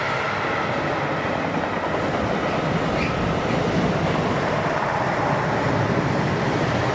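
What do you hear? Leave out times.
Freight train running past on the rails.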